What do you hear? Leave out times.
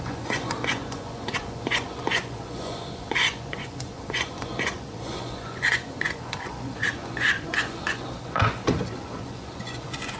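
A small kitchen knife peeling a root vegetable by hand.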